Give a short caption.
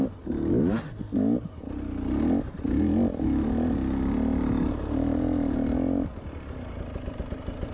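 2020 KTM 250 EXC TPI two-stroke single-cylinder enduro engine ridden hard off-road, revving up and down as the throttle is opened and chopped over and over.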